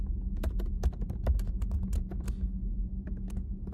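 Typing on a computer keyboard: a quick run of key clicks that thins out about two and a half seconds in, over a faint steady hum.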